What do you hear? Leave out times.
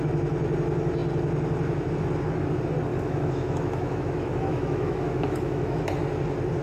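A steady mechanical hum, like a motor or fan running.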